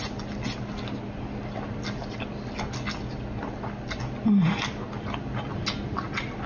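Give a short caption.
A person chewing a mouthful of pho rice noodles.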